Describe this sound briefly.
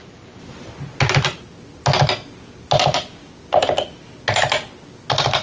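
Stock HHKB Professional 2 with 45 g Topre electrostatic capacitive (rubber dome and spring) switches being typed on quickly, a dense run of key presses with short breaks.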